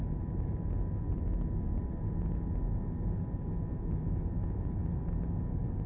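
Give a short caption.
Airbus A320 jet engines under takeoff power during the takeoff roll, heard from inside the cabin over the wing: a steady deep rumble from the engines and runway, with a few steady whining tones riding over it.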